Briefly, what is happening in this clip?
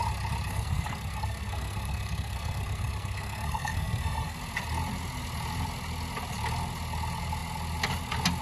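2018 JCB 3DX backhoe loader's diesel engine running steadily.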